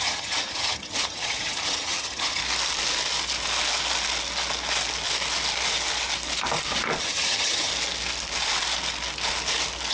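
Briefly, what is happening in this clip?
Clear plastic disposable gloves crinkling and rustling, with the dry crackle of laver, as hands lay fillings on rice and roll a gimbap by hand.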